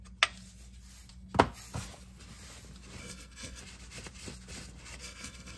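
Handling noises while working under a car: a sharp click about half a second in, a louder knock about one and a half seconds in with a lighter one just after, then steady rubbing and shuffling.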